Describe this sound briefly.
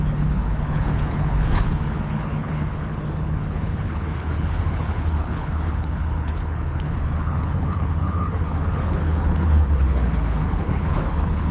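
Steady road-traffic rumble.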